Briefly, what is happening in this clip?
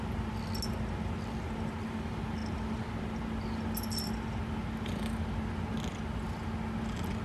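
Kitten purring softly while kneading a chunky knit blanket, with scattered faint clicks and scratches of her claws catching in the yarn.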